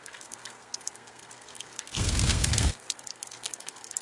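Foil drink pouch being handled, with scattered sharp crinkling clicks. About two seconds in there is a loud rushing burst of noise, heaviest in the low end, lasting just under a second.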